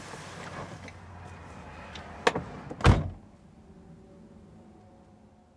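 Car door being shut from outside, heard from inside the cabin: rustling movement, a sharp click about two and a half seconds in, then the door closing with a heavy thump about half a second later.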